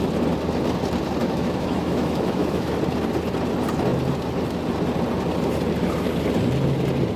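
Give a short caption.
Steady rushing noise inside a car's cabin.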